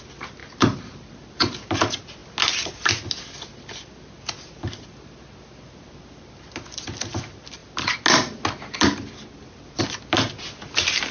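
Hands handling cardstock and applying strips of double-sided tape: irregular sharp clicks, taps and short paper rustles, with a pause about midway and the loudest click just past the middle.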